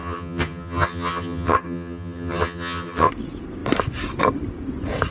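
Large knife cutting mutton fat into cubes on a wooden cutting board: about eight sharp knocks of the blade striking the board, at uneven intervals.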